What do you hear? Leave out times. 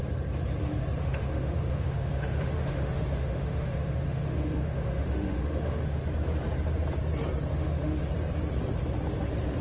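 DJ class diesel-electric locomotive running steadily under way, heard from its open end platform: a loud, even low engine rumble with a few faint clicks from the running gear.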